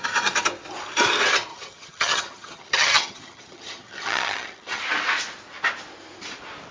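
Steel exhaust tube being pushed and twisted onto the end of a car exhaust downpipe held in a vice: a series of about seven metal-on-metal scraping strokes as the tube slides over the pipe.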